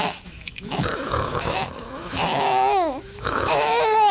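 Baby laughing: breathy, wheezing gasps of laughter, then two high, wavering squeals in the second half.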